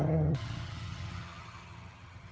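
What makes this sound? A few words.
car exhaust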